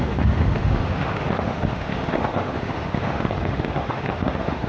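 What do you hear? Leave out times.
Steady rain falling on a Sierra Designs Full Moon 2 tent's rain fly, heard from inside the tent as a dense hiss with many separate drop hits.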